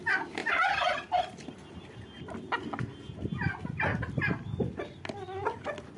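Baladi hens clucking as they feed, in short calls about half a second and again four seconds in, with scattered light ticks of beaks pecking at a plastic feed basin.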